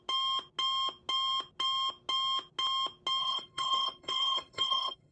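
An alarm beeping in a steady rhythm, about two bright beeps a second, ten in all, then stopping about a second before the end.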